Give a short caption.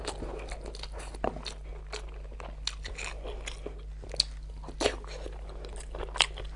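Close-miked eating: a person chewing and biting into braised meat with wet clicks and smacks.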